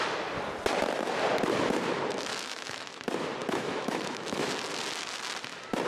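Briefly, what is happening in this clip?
Aerial fireworks shells bursting in a continuous barrage: many sharp bangs, some in quick clusters, over a steady crackling hiss from the burning stars.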